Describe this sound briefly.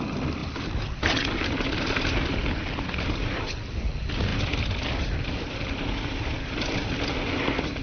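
Mountain bike riding fast down a dirt trail: tyres rolling and rattling over the ground, with wind rumbling on the handlebar-mounted camera's microphone. A few sharp knocks and several brief dips in the noise.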